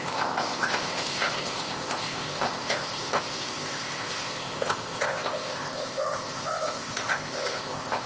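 Shrimp frying in hot oil and butter in a pan, a steady sizzle, with occasional sharp clicks of metal tongs against the pan as the shrimp are turned.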